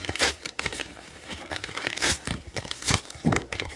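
A small brown mail package being torn open by hand: the packaging crinkles and rips in an irregular run of rustles and tears, with a few sharper rips along the way.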